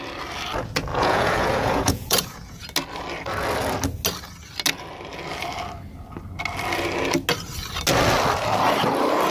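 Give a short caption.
Fingerboard tricks: the small wheels rolling and scraping across ramps and a flat sign surface, broken by many sharp clicks and clacks as the tiny deck pops, lands and hits rails and ledges.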